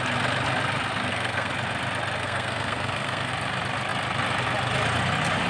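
Diesel tractor engines running steadily while a John Deere 5105 pulls a tractor stuck in mud on a tow rope. The sound gets louder briefly about five seconds in.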